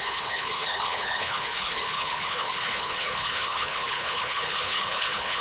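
Battery-powered Xtreme Power Dozer toy bulldozer's electric motor and gearbox whirring steadily, its pitch wobbling up and down, while it strains under the load of pushing a box holding a 35 lb toddler.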